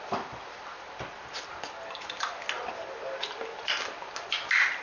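Eating sounds: wet, squishy chewing and small clicks and crackles of snow crab shell being peeled, with two sharper clicks about four and five seconds in.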